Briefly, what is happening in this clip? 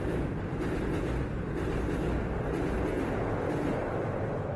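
A train crossing a steel girder railway bridge overhead.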